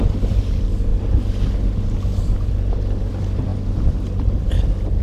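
Boat's outboard motor running steadily under way, a low engine drone, with heavy wind noise on the microphone and water rushing past the hull.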